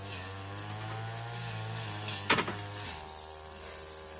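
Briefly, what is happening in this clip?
Steady high-pitched buzz of insects, with a few light clicks of chopsticks against a steel wok.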